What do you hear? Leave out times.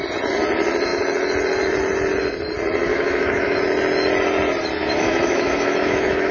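Working sound of a radio-controlled wheel loader.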